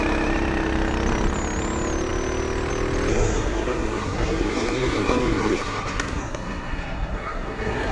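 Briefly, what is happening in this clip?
Four-stroke rental kart engine running hard.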